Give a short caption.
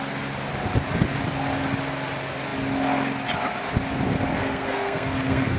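A boat engine drones steadily, its pitch shifting slightly now and then, with wind on the microphone.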